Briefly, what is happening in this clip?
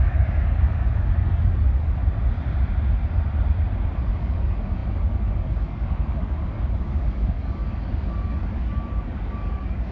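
Low jet-aircraft rumble that slowly fades away.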